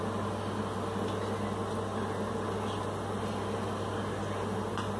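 A steady mechanical hum and hiss, with faint clinks of a steel ladle against the pot, the clearest about five seconds in.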